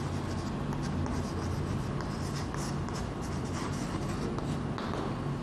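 Chalk writing on a blackboard: a run of short scratching strokes, with a few sharp taps of the chalk near the end.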